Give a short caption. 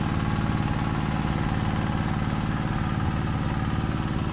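Yanmar two-wheel hand tractor's single-cylinder diesel engine running steadily under load as it plows a flooded rice paddy. The engine grows slowly fainter as the tractor moves away across the field.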